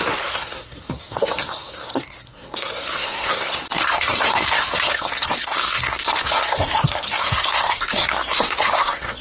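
Raw chicken breasts being washed by hand in a stainless-steel basin of water: splashing and sloshing, with water trickling and dripping off the meat as it is squeezed. The splashing gets busier and louder about three and a half seconds in.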